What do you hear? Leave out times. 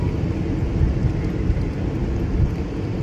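Water running from a pool heater's hose outlet into the pool, over a steady low rumble, with scattered small clicks and splashes.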